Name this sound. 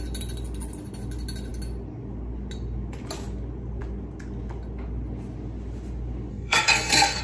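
whisk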